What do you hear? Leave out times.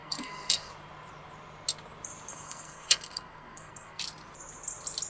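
Marking out on a solar panel's aluminium frame with a pen and a metal square: short scratchy pen strokes and light clicks of the square being set down and moved, about a dozen in all, over a faint steady hum.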